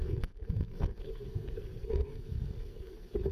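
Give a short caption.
Muffled underwater water noise heard through a submerged camera: a heavy low rumble of water moving against the housing.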